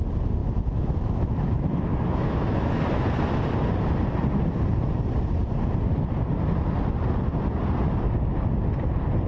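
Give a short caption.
Steady, loud rush of wind over a hang glider's camera microphone as the glider flies low on its approach to landing.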